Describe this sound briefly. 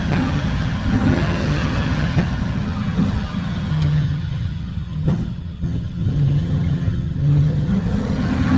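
BMW M5 E34 Touring's S38B38 3.8-litre straight-six revving, its pitch rising and falling several times.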